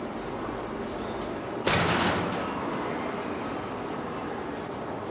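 Steady machinery noise from a pottery factory's kiln, with a sudden louder rush about one and a half seconds in that fades away over a second or so.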